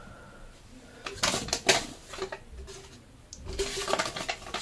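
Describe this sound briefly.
Hands handling a printed package or wrapper at a sink.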